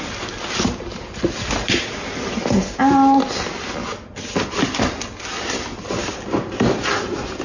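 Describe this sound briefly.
Cardboard box flaps being opened and handled on a stone countertop, with scattered knocks, taps and rustles of cardboard and foam packing.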